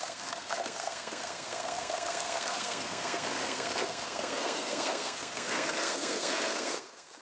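Snowboard sliding over firm, thin snow: a steady scraping hiss of the board's base and edges on the snow, which drops away briefly near the end.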